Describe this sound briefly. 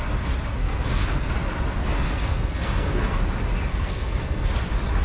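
Cars of a long Norfolk Southern manifest freight train rolling past: a steady low rumble of wheels on rail.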